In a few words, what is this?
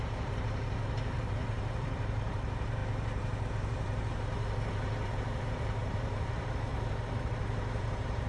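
truck engine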